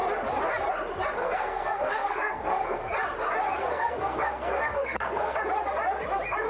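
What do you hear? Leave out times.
A chorus of many kennel dogs barking and yelping at once, a loud, unbroken din with no let-up.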